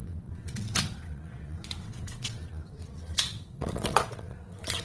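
Small kitchen knife cutting through peeled cassava root onto a plastic cutting board: a string of sharp cuts and knocks. About four seconds in, cut pieces go into a basin of water with a splash. A steady low hum runs underneath.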